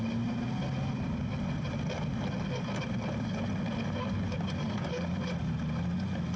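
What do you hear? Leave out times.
Off-road race buggy engine running hard, heard close up beside the engine, its pitch rising and falling again and again as it accelerates and backs off.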